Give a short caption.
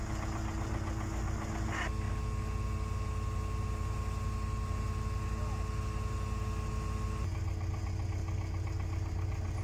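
Heavy work-vehicle engines running at idle, a steady hum that changes abruptly several times.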